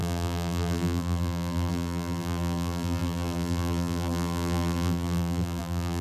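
A 2001 Dodge Ram 1500's 3.9-litre V6 idling steadily and quietly with the hood open, a low even hum.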